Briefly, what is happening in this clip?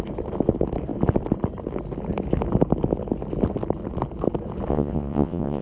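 Dishwasher spray jets pounding the dishes and the camera from inside the machine during a wash cycle. It is a steady, heavy, low splashing, thick with sharp spatters.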